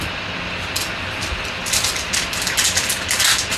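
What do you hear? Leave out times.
A trading-card pack wrapper crinkling and tearing as it is ripped open, and the cards rustling as they are handled.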